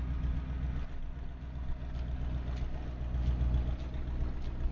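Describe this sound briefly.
Chevrolet Silverado pickup's engine idling steadily.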